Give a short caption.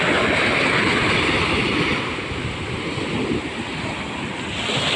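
Small waves washing up on a sandy beach, the surf rising and easing, with wind buffeting the microphone.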